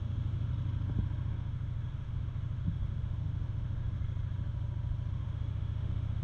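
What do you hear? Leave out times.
Cruiser motorcycle engine running steadily at low speed, a continuous low rumble heard from the rider's seat.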